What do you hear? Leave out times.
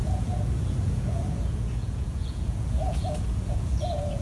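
Birds calling outdoors.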